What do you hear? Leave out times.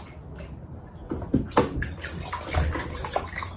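Kitchen tap running into a plastic basin of water while pieces of catfish are rubbed and rinsed by hand under it, with irregular splashes and sloshing.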